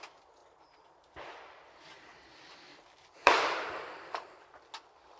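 Metallic clicks of a hammer shotgun being opened and reloaded, with a loud shotgun shot going off close by about three and a half seconds in, its report dying away slowly. A fainter bang comes before it, under one and a half seconds in.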